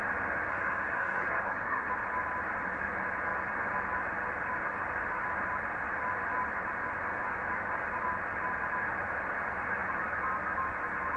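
ICOM IC-725 HF transceiver's speaker giving out band noise as a steady, dull hiss with no highs. A faint whistle of a carrier comes and goes within it.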